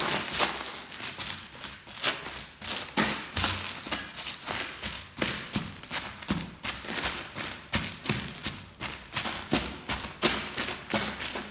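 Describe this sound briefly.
Leather boots treading on a sourdough loaf lying in a pile of crisps, with dense crunching and crackling and some dull thuds as the crisps and crust break.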